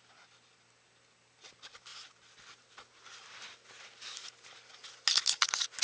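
Rustling and handling noise with scattered small clicks, growing louder, then a quick run of sharp clicks and knocks about five seconds in.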